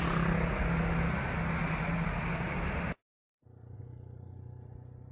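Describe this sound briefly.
A heavy truck's engine and tyres going past close by, loud with a deep rumble and a rushing hiss.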